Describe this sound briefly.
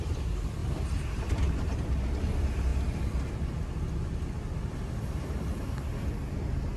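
Tata heavy truck under way, its diesel engine making a steady low drone with road and wind noise, heard from inside the cab.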